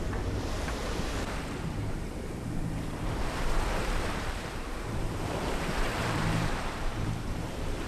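Water rushing along the hull of a sailing yacht under way, with wind buffeting the microphone; the rush swells and fades several times.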